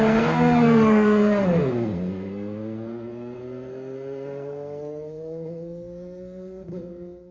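A hybrid IndyCar's 2.2-litre twin-turbo V6 revving hard as it pulls away. About two seconds in the pitch drops at a gear change, then climbs steadily as the car accelerates away and fades into the distance.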